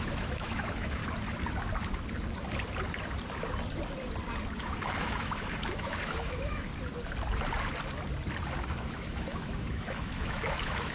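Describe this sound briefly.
Rain and water lapping at a jetty.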